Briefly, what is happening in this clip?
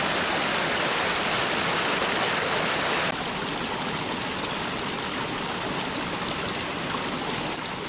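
Small forest-stream rapids rushing and splashing over rocks in a steady rush of water.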